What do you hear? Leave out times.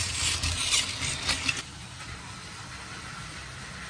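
Battery-powered toy trains running on plastic track.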